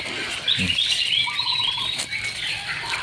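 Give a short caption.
Small birds chirping and twittering.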